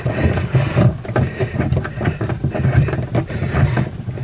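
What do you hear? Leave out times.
Close, irregular scraping, rubbing and clicking over a low rumble, as a hand twists loose a plastic nut on a faucet supply line and jostles the camera in the cramped space under the sink.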